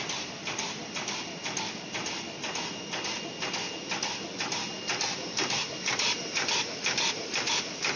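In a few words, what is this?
bag-making machine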